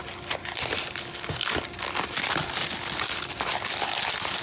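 Clear cellophane wrapping crinkling and rustling as a craft kit is handled and pulled out of it. There is a sharp crackle about a second in, and the crinkling grows busier in the second half.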